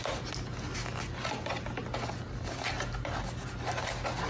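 Small items being handled in the hands: light rubbing and soft clicks, with a sharper click just under half a second in and another about one and a half seconds in.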